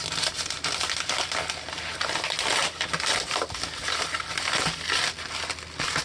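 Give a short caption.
A paper padded mailer is opened and the plastic packaging inside is handled.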